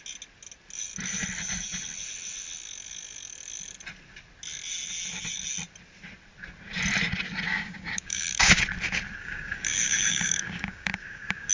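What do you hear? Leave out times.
Multiplier boat-fishing reel being cranked in short spells against a heavy halibut.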